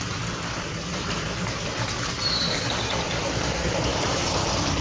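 Steady rain falling, getting a little louder near the end.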